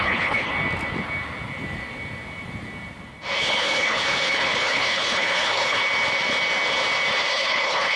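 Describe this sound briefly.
Boeing E-3 Sentry's four turbofan engines running at taxi power.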